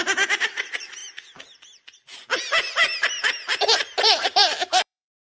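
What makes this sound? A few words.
laughter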